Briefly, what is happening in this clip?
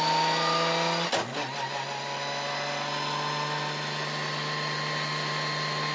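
Car engine running steadily.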